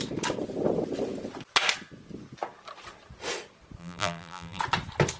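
Shots from a .22 Hatsan Blitz PCP air rifle firing pellets at a jar. The loudest sharp report comes about one and a half seconds in, and another comes near the end.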